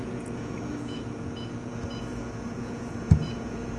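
Key-press beeps from an APLIC 5000 press brake touchscreen control as a material thickness is typed on its on-screen number pad. There are four short, high beeps: three about half a second apart, then a fourth about a second later that comes with a low thump. A faint steady hum runs underneath.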